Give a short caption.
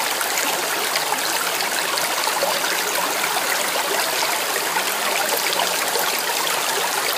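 Small rocky creek flowing: a steady babble of shallow running water over stones, with faint scattered ticks in it.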